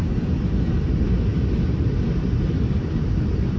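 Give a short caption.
Steady low rumble of a departing freight train of covered hoppers rolling away on the rails, mixed with wind buffeting the microphone.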